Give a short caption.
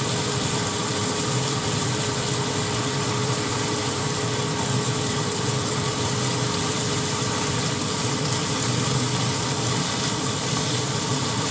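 Sliced onions and pork frying in a pan, a steady sizzle, with a faint steady hum underneath.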